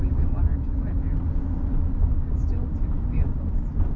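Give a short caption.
Car driving along a road: a steady low rumble of engine and tyres.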